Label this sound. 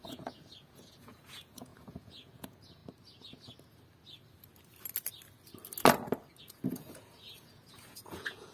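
ignition coil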